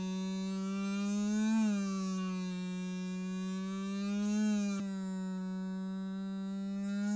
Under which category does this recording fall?
Sound effects > Vehicles